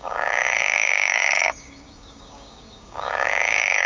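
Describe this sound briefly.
Green frogs (water frogs) croaking.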